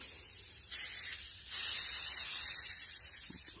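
WD-40 aerosol can spraying with a steady hiss, stronger from about two seconds in and stopping just before the end: the can, repressurised with compressed air, sprays again.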